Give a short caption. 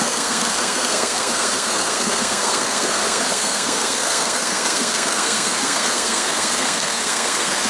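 Cataract Falls, a waterfall, rushing in a steady hiss of falling water.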